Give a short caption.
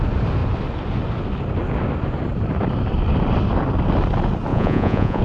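Wind rushing over the microphone of a camera on a moving motorcycle, with a steady low rumble of the ride underneath.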